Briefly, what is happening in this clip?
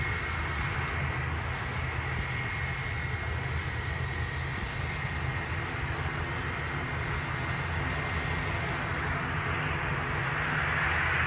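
Airbus A320-232's IAE V2500 turbofan engines whining at taxi power.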